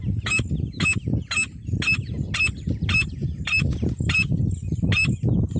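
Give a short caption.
Female francolin (teetar) calling.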